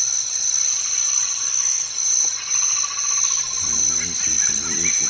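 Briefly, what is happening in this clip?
Steady high-pitched chorus of insects.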